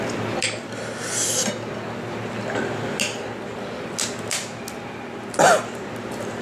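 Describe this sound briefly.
A person eating seafood boil close to the microphone: short slurping and smacking mouth sounds with scattered sharp clicks.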